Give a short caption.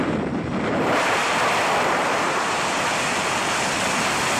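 Wind and a jump plane's engine and propeller at an open door.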